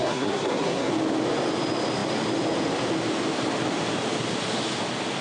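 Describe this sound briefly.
JR 185 series resistance-controlled electric train pulling out and rolling past along the platform: a steady rumble of wheels on rail.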